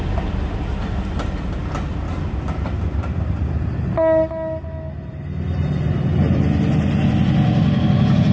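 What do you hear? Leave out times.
Diesel locomotive running sound: a steady low rumble with scattered clicks from the wheels on the track.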